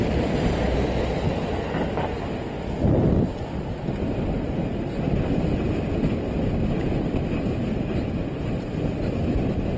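Wind rushing over a bike-mounted action camera's microphone while riding, a steady low rumble. There is a brief, much louder blast just after two and a half seconds in.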